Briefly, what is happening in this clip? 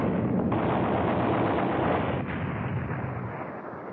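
Battle sounds of gunfire.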